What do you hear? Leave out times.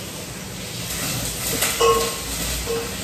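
Sliced onions frying in hot oil in a pan, a steady sizzle.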